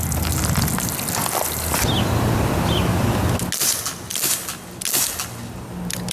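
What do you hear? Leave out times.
CO2 BB pistol firing.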